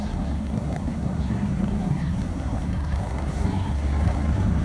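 Young orange-and-white tabby cat purring steadily, close to the microphone.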